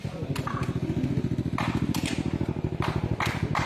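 A small engine idling with a rapid, even pulse, and several sharp pops of a sepak takraw ball being kicked back and forth, starting about two seconds in.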